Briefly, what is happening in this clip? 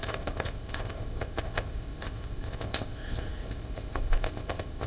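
Irregular light clicks and taps of the Dual CS 607 turntable's tonearm elevator levers and plastic chassis being worked by hand.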